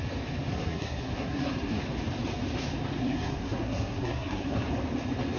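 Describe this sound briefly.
Alishan Forest Railway diesel-hauled train running past on narrow-gauge track.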